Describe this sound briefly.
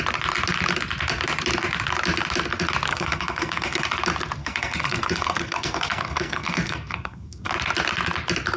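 Mechanical keyboard with cream keycaps being typed on: creamy, poppy keystrokes. A few single key presses.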